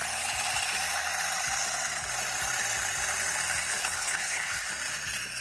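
Lomax HK600 electric coffee grinder running steadily, grinding coffee beans on its coarsest setting (level 8).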